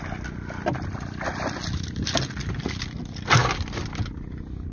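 A hooked king mackerel splashing at the surface and being swung into a wooden boat, with several sharp knocks and scrapes as the fish and gear hit the hull, the loudest about three and a half seconds in. A steady low rumble runs underneath.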